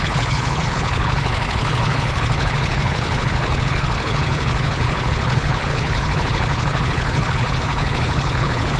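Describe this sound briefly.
Go-kart's single-cylinder four-stroke engine running at low, steady revs, heard up close from the driver's seat, with other karts' engines running nearby.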